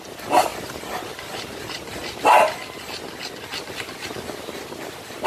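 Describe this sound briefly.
A dog barking.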